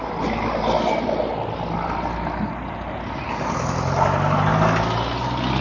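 Vehicle engine running with road noise, growing louder over the last two seconds.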